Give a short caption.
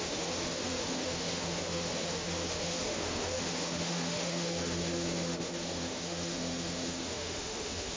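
Gravity-feed paint spray gun hissing steadily as it sprays paint.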